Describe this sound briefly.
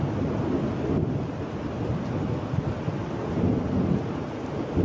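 Thunderstorm ambience: a low thunder rumble over steady rain.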